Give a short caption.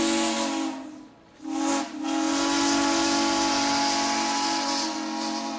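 Steam locomotive chime whistles blowing long blasts. The first whistle sounds several notes at once.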